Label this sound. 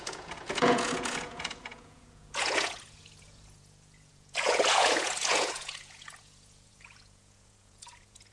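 water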